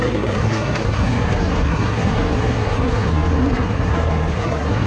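Tractor engine running steadily, heard from the driver's seat, as the tractor pulls a potato hiller along the rows.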